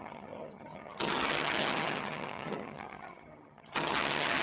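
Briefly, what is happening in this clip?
Heavy gunfire.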